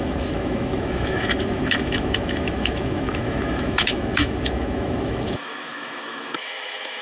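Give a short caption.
Scattered sharp plastic clicks and taps as low-profile optical switches are pushed into a Keychron K3 keyboard's hot-swap sockets.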